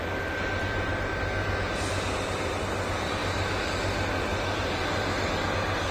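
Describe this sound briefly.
Diesel train engine running steadily, with a thin high whine over a low hum, slowly growing louder.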